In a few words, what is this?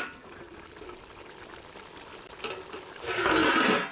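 pouring water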